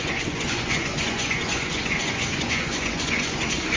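Warmink Dutch mantel clock's mechanical movement ticking steadily, a regular run of short, light ticks.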